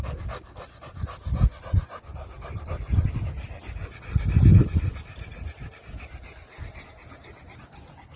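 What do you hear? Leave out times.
Rottweilers panting close by while they sniff and dig at a dirt mound.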